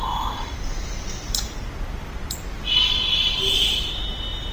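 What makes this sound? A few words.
computer mouse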